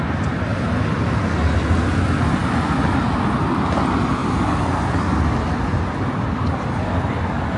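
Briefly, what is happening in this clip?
Motor traffic going past.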